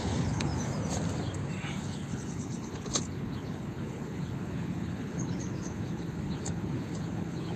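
Steady low background rumble with faint bird chirps now and then, and a single sharp click a little over two and a half seconds in.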